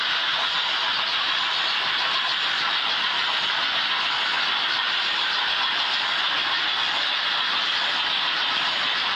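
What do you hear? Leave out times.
Märklin model trains running on the layout's track: a steady, even whirring hiss that holds at one level throughout.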